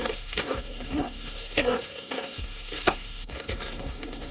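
Cubed pork sizzling in hot oil in a frying pan, with a spatula scraping and knocking against the pan now and then as the pieces are stirred.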